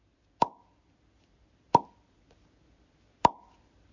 Pop sound
A short popping sound made with my finger in a plastic tube
plop, pop, popping, short